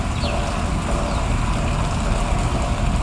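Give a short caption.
Steady low outdoor rumble.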